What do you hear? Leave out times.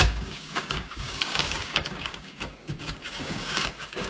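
Blue painter's tape being pulled off the roll and pressed down over clear plastic masking film on a wooden cabinet frame. The plastic crinkles in irregular rustles.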